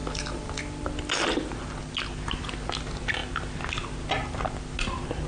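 Close-miked chewing of a mouthful of chicken and butter naan: faint, irregular wet clicks and smacks, the loudest about one and a half seconds in.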